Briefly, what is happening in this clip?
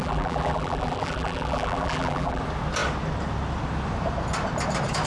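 Steady city-street traffic noise: a continuous low rumble and hiss from passing cars.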